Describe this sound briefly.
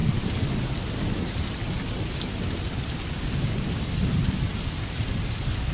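Steady rain of a recorded thunderstorm, with low rumbles of thunder swelling now and then.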